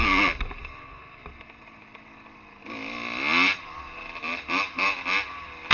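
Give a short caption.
Honda dirt bike engine, heard from on board, revving up and dropping back again and again as the rider shifts through the gears. Bursts of wind noise buffet the microphone.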